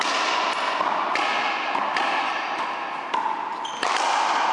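One-wall racquetball rally: the rubber ball struck by racquets and hitting the wall, about five sharp hits roughly a second apart, each ringing on in a large echoing hall.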